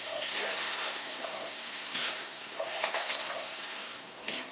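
Scrambled egg sizzling in a frying pan while it is stirred and scraped with a wooden spatula, with a few stronger scraping strokes in the second half.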